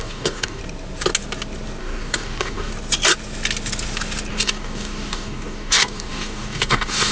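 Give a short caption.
Packaging rustling and crinkling as a camera lens is unwrapped from its wrap and box, with scattered sharp clicks and taps from handling the box and lens.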